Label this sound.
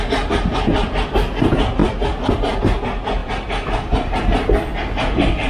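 steam locomotive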